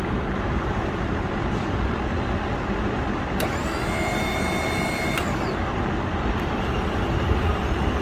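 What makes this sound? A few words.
hydraulic pump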